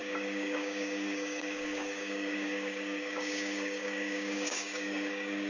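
Hoover Dynamic washing machine turning its drum at wash speed with the laundry tumbling: a steady motor hum with a few held tones, broken by a sharp click about one and a half seconds in and another near the end.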